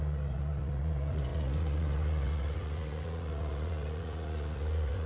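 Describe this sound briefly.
Diesel engine of a Cat compact track loader running steadily under load as the machine drives and works its log grapple, with a few short squeals over it.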